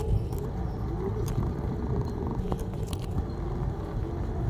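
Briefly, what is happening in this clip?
Scattered small clicks and taps of colored pencils and a spiral sketchbook being handled, over a steady low background noise.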